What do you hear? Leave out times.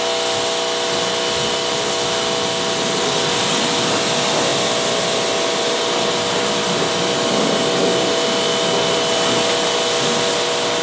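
Pressure washer running with a steady motor hum while its jet of water hisses against a car's paintwork and wheel.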